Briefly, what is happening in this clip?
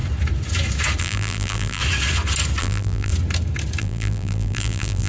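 A rabbit chewing hay.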